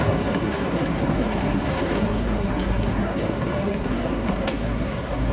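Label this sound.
background noise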